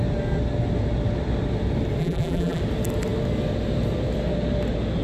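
Automatic car wash air dryer blowing over the car, heard from inside the cabin: a steady rushing of air with a faint steady whine that fades out about four and a half seconds in.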